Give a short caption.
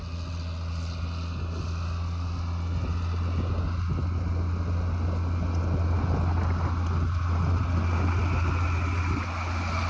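John Deere 4960 tractor's six-cylinder diesel running steadily under load while pulling an aerator.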